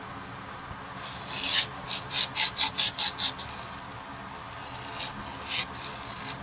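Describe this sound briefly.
A knife blade scraping and cutting through a leather strap along a steel ruler, in short, dry strokes.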